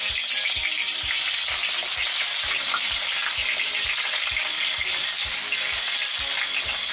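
Food sizzling in hot oil in a pan while being stirred, with a steady hiss and evenly spaced knocks of the stirring spoon.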